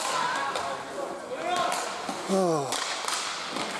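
Inline hockey play on a plastic rink floor: several sharp clacks of sticks and puck, and players shouting, with one loud falling call of a name about two and a half seconds in, all echoing in a large hall.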